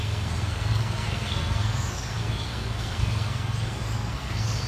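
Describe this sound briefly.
Small birds chirping on and off over a steady low hum, with a few faint clicks.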